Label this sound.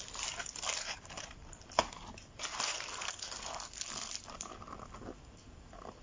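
paper wrapper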